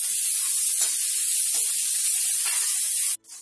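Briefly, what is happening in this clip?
Chopped onions sizzling in hot oil in a steel kadhai, stirred with a steel spoon that scrapes the pan now and then; the onions are frying toward light brown.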